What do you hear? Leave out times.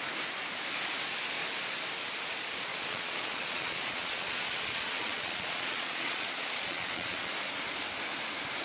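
Waterfall pouring steadily over a rock face onto boulders and into a shallow pool.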